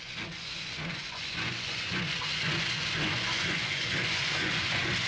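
JNR Class D51 steam locomotive hissing steam, with an even rhythm of exhaust chuffs about two or three a second, growing gradually louder. Steam is jetting out beside the cylinders.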